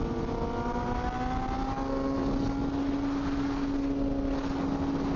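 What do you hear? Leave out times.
Sport motorcycle engine running steadily at highway speed under heavy wind rush.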